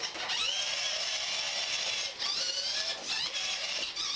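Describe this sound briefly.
1980s Tandy radio-controlled toy truck's small electric motor and gearbox whining, the pitch rising and falling over and over as the truck speeds up and slows.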